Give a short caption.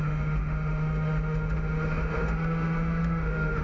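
100cc two-stroke kart engine at racing speed, heard onboard. Its pitch climbs along each straight and drops away sharply when the driver lifts for a corner, several times over.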